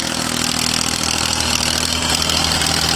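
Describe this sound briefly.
McCormick International D-326 tractor's diesel engine running loudly and steadily, its note shifting a few times as the tractor is driven off.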